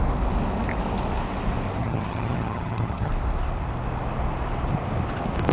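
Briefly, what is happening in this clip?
Outdoor street noise on a handheld camcorder's microphone: a steady rumble of wind and road traffic.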